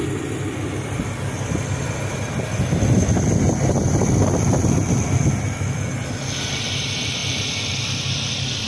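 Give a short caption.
The 1986 Chevrolet Caprice Classic's carbureted engine running steadily after a cold start, having sat unstarted for a year.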